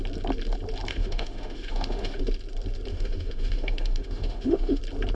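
Underwater sound heard through an action camera's waterproof housing: a steady low rumble of moving water with scattered small clicks and crackles.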